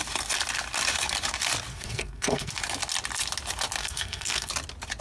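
Foil wrapper of a Pokémon booster pack being crinkled and torn open: a dense, irregular run of crackles and rips.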